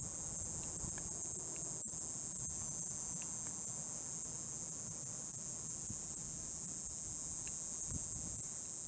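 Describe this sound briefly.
Cicadas calling in the trees: a continuous, high, steady buzz with no breaks. Now and then a low rumble of wind on the microphone.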